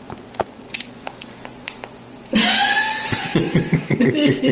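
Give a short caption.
Sleeping newborn's own small noises.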